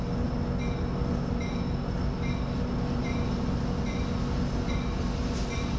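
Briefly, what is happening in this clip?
Metrolink F59PHI diesel locomotive arriving.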